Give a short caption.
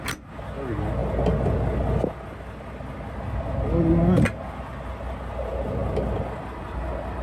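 Semi truck's diesel engine idling steadily, with a few scattered sharp clicks and clunks as the air-line gladhands and trailer electrical cord are handled at the back of the cab.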